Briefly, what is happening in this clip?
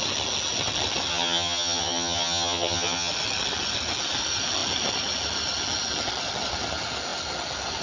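Electric hand blender's motor running on its chopper bowl attachment, chopping pieces of orange, grapefruit and apple into pulp. A few faint clicks as the lid goes on.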